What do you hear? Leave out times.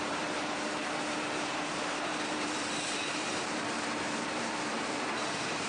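Sawmill lumber-handling machinery, a drop saw trimmer with chain conveyors, running: a continuous mechanical rattle and clatter over a steady hum.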